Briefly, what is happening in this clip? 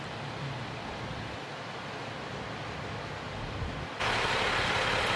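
Steady outdoor vehicle noise in three stretches that change abruptly. First comes a moderate hum.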